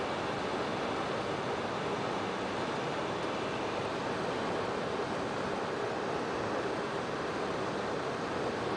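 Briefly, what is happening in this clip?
Steady rushing cockpit noise of a Cessna Citation business jet in flight on approach: airflow over the airframe and its twin turbofan engines, heard from inside the flight deck.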